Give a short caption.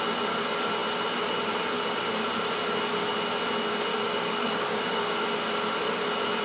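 A 2012 Hoover Tempo Widepath bagged upright vacuum cleaner running steadily in place: an even rush of air with a constant whine made of several steady tones.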